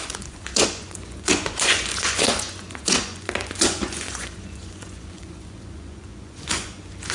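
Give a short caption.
Hands kneading, stretching and pressing a thick blue slime, giving irregular clusters of crackly pops and sticky tearing sounds as air pockets in it burst, with a few short pauses.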